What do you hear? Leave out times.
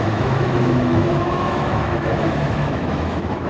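Street trams running on street track, their wheels rumbling on the rails and motors humming as they come closer.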